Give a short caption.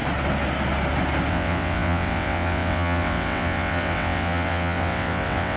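Maxxi Bimo 102L rice combine harvester running steadily while cutting and threshing ripe rice, its engine and threshing mechanism making a continuous mechanical drone.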